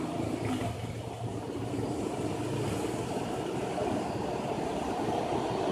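Steady rumble of an SMRT electric train approaching along the elevated viaduct, mixed with the road traffic running below. It grows gradually louder toward the end.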